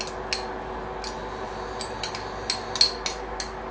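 Metal teaspoon clinking and scraping against a small glass bowl while paste is scooped out: a dozen or so short, irregular clinks, the loudest about three seconds in.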